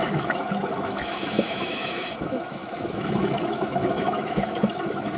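Scuba breathing heard underwater through the camera housing: a hiss of air drawn through the regulator for about a second, then the lower bubbling of an exhale, over a constant crackle in the water.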